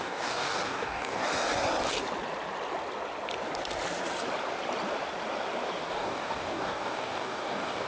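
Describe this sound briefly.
Shallow river running over a riffle: a steady rush of flowing water.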